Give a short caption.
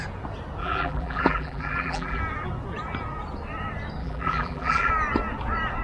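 A bird calling over and over.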